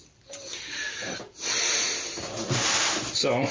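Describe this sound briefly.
Plastic wrapping and paper rustling as they are handled inside a cardboard box, in several short bursts with a few light knocks.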